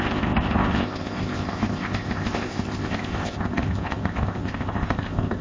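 A pot of spicy Korean army stew (budae jjigae) boiling hard, the red broth bubbling with a dense, steady crackle of small pops.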